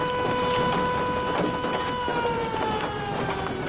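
An outdoor warning siren sounds one steady tone that starts to fall slowly in pitch about halfway through. Raindrops tap sharply on the microphone throughout.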